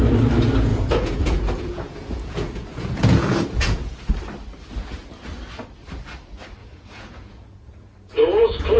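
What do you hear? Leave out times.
Orona traction lift's automatic sliding doors opening at the third floor.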